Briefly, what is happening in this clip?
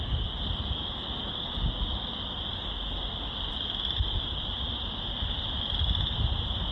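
Chorus of tree frogs calling steadily, many high-pitched calls blending into one continuous ringing drone.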